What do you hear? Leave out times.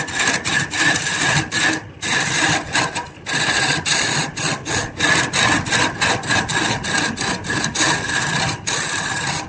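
A hand-held turning tool cutting a spinning wooden blank on a wood lathe makes a steady, rough shearing hiss.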